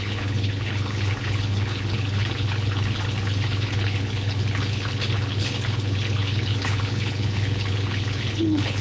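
Chicken pieces frying in a pan of oil, butter and lemon juice: a steady sizzle with crackling spatter, and a couple of sharp clicks a little past the middle.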